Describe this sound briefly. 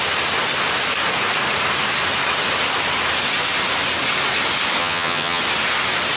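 A scrap metal crusher plant running: a steady, even din of machinery with no distinct strokes.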